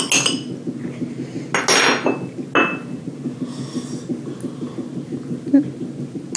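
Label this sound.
spoon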